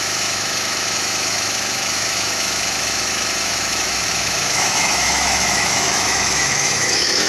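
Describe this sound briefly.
Honda GX25 four-stroke engine on a Husqvarna T300RH cultivator running at high speed.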